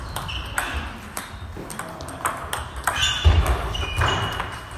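Table tennis balls clicking sharply off bats and bouncing on the table in quick, irregular succession during forehand multiball practice, with more ball clicks from other tables around the hall.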